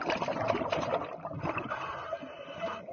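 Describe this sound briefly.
Scuba diver's exhaled air bubbling and gurgling out of the regulator, heard underwater in irregular gushes over a steady hum.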